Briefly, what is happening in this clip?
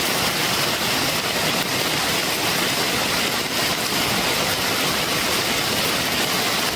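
Heavy rain falling steadily on a leaf-thatched shelter with a plastic tarp roof and the bamboo forest around it, an even hiss that never lets up.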